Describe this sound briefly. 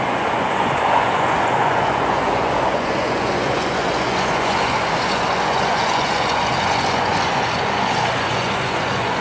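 Steady jet aircraft noise at an airport: a continuous rushing sound with a faint low hum underneath, holding at an even level.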